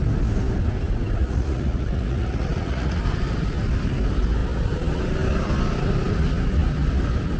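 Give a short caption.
Busy city street traffic: a steady din of passing cars, taxis and buses.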